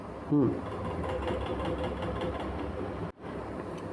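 A man's brief 'hmm', then a faint, steady mechanical whir with a faint even hum, broken by a moment of dead silence near the end.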